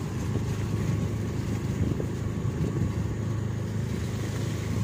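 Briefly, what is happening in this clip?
Daihatsu Gran Max van's engine running steadily under way, a continuous low drone.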